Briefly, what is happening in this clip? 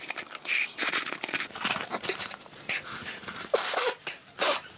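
Close-up eating sounds: chewing and crunching lotus root slices and slurping noodles, with chopsticks clicking against the bowl.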